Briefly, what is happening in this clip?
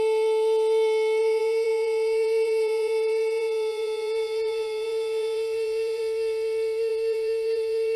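A single sustained hummed note, held steady on one pitch with a slight waver for the whole stretch, with no other sound beneath it.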